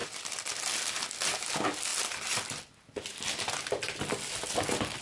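Clear plastic sheet protector crinkling as hands slide printed papers out of it and handle the sleeve, with paper rustling mixed in. There is a short lull about three seconds in.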